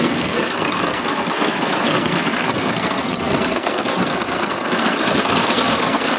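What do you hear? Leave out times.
Sonalika DI-745 III tractor's three-cylinder diesel engine idling with a steady, rapid clatter, heard up close.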